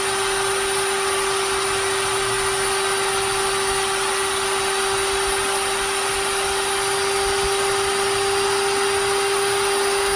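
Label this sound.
die grinder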